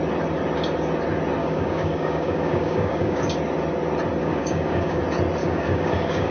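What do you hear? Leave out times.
Wire whisk beating a thin oil-and-honey marinade in a ceramic bowl: faint swishing with light clinks of the wires against the bowl, over a steady low hum.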